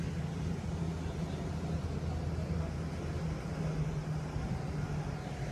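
Seattle Link light rail car running at speed, heard from inside the car: a steady low hum and rumble of the train in motion.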